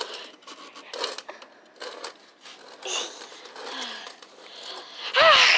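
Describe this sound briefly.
Plush toys and hands shuffling and knocking on a hard floor with soft, wordless voices.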